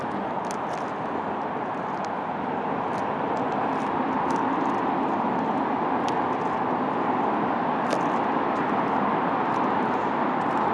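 Steady traffic noise from a major highway, sounding like a crowd in the distance, with a few faint ticks scattered through it.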